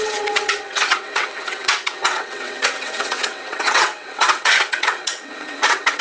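Plastic crates and glass bottles clattering as they are handled: a fast, uneven run of knocks and clinks, with a faint falling whine in the first second.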